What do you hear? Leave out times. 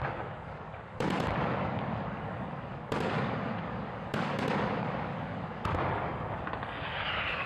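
Aerial firework shells bursting overhead.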